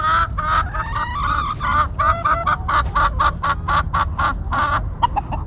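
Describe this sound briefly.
A flock of backyard chickens clucking, many short clucks overlapping in quick runs.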